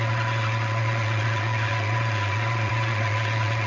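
Janome DC6050 sewing machine's motor running the bobbin winder steadily at constant speed, winding thread onto a bobbin; an even hum with a couple of fainter steady higher tones, unchanging throughout.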